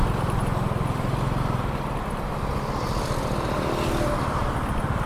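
Small motorcycle engine running steadily while riding along at road speed, a low, even pulsing drone with road noise.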